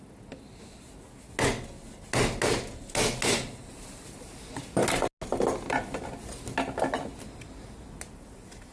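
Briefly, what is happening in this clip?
A hammer tapping on a screwdriver held against the brush cap of a Makita cordless angle grinder. It comes in runs of sharp strikes with pauses between, as he tries to work loose a cap and brush holder that have melted fast into the plastic housing.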